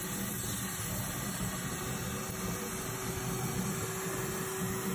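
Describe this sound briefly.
Handheld corded power tool running steadily with a constant whine as it shaves a spinning foam dome, the motor-driven turntable running under it.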